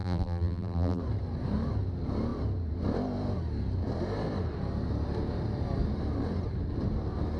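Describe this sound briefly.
Can-Am Outlander MAX 1000 ATV's V-twin engine running while riding a rough sandy trail, its pitch rising and falling with the throttle.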